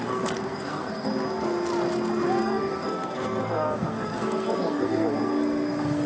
Malchow, Deutschland - We are the Champions
Malchow, Mecklenburg-Vorpommern, Deutschland, Europa, Brücke, Brückenöffnung, Malchow, Mecklenburg-Western Pomerania, Germany, Europe, Bridge, bridge opening
Malchow, Germany, 28 July 2014